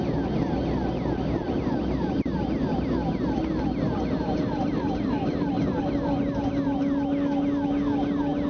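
Police car siren sounding in a fast yelp, about three to four falling sweeps a second, over the patrol car's engine drone and road noise while driving at speed.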